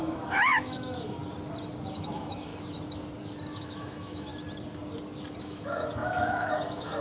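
Common myna calling at the nest, with one loud call about half a second in. Faint high chirps follow, then a burst of harsh calls near the end as the adult feeds the gaping nestlings.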